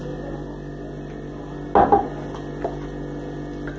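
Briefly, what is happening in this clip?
Hot mulled brandy poured from a small red pot into cups: a faint trickle of liquid.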